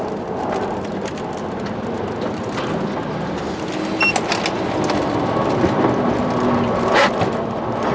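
Cabin noise of a Tesla Model 3 at track pace: a steady rush of road and tyre noise under a faint electric motor whine that falls slowly in pitch in the second half. A short beep comes about halfway, and two sharp knocks come near the end, about two seconds apart.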